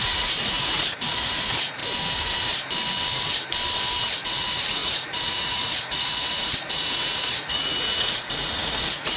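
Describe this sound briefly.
Cordless electric screwdriver running as it backs out screws from a metal amplifier chassis plate.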